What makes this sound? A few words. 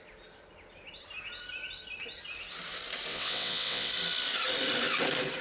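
power drill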